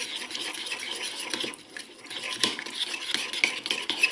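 Metal spoon stirring a runny peanut butter and soy sauce mixture in a ceramic bowl, with quick scraping and clinking against the bowl's sides and a short pause about two seconds in.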